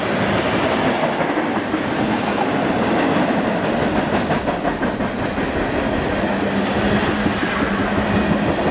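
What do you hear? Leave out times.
Freight train of boxcars and tank cars rolling past at speed, steel wheels clattering on the rails in a loud, steady run.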